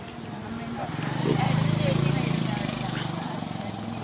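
A motor vehicle's engine rumbling close by, swelling from about a second in and easing off near the end, as if passing or pulling away, with faint voices around it.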